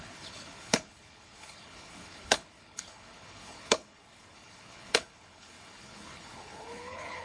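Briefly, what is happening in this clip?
Meat cleaver chopping pork leg into pieces on a thick round wooden chopping board.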